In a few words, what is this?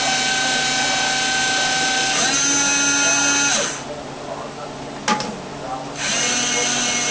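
electric motor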